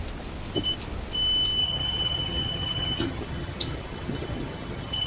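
Multimeter's continuity buzzer beeping as the test probes touch the washing machine motor's tachometer wires: a short beep, a long beep of about two seconds, then another short beep. The beep signals continuity through the tacho coil, with light clicks of probe contact after the long beep.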